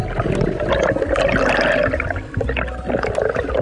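Underwater camera audio: water churning and gurgling around the housing, with a low rumble and many short crackling clicks throughout.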